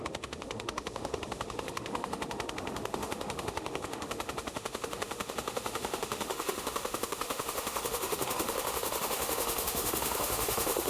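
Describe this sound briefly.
Bell UH-1 Huey helicopter flying low and hovering, its two-bladed main rotor beating in a fast, steady chop.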